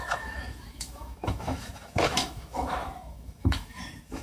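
Paper and small objects being handled on a table: rustling with a few sharp knocks, the loudest about two seconds in and another shortly before the end.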